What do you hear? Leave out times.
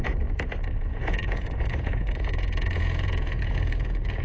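Wind buffeting the microphone and water rushing past the hulls of a Hobie Cat 16 catamaran sailing fast: a loud, steady noise.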